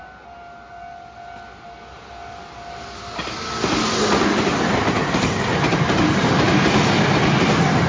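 A level-crossing warning alarm rings with a steady tone. About three and a half seconds in, a red Meitetsu electric commuter train arrives and passes close at speed, its wheels rumbling and clattering over the rails and drowning out the alarm.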